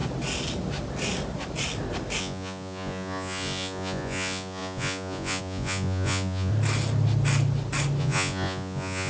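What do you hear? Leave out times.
Craft scissors snipping through a thick ponytail of long hair.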